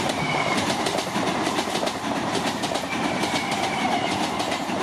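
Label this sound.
train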